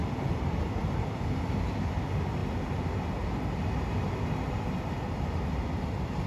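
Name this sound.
freight train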